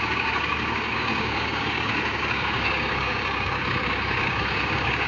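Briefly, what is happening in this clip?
Massey Ferguson 241 tractor's three-cylinder diesel engine running steadily under load as the tractor pulls a puddler through flooded paddy mud.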